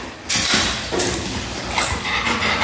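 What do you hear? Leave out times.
Dogs snatching at a treat on a tiled floor.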